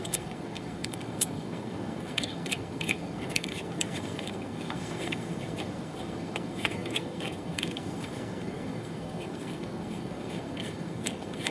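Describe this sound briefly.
Small metal clicks and clinks as the spring, washers and knurled tension nut of a Tippmann Boss stitcher's thread tensioner are handled and fitted back onto the threaded post.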